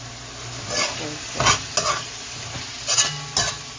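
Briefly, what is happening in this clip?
Slotted metal spoon stirring and scraping against a metal pot, knocking against it at irregular intervals, while sliced peppers, onion and tomato sizzle quietly as they sauté.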